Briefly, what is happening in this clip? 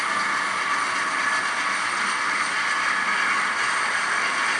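A real loaded coal train running steadily, heard as an even, unbroken noise.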